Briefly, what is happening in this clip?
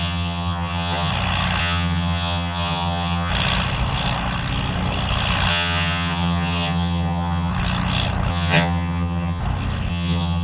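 John Deere 6520L tractor's diesel engine running steadily under load while pulling a working Vermeer round baler through hay.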